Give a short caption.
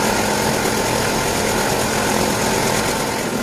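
Air-powered spray gun hissing as it sprays adhesive onto sofa foam.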